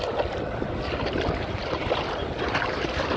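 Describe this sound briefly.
Tractor engine running steadily as it drives through a flooded field, with water churning and splashing around its wheels and many small irregular splashes.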